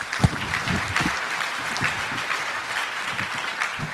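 Audience applauding, a steady clatter of many hands clapping.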